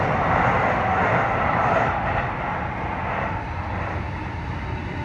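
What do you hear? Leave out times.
Electric commuter train pulling out and accelerating along the platform.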